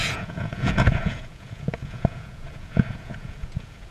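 Handling noise on a body-worn camera's microphone: rustling and brushing against it, with a loud knock about a second in and scattered clicks and knocks after.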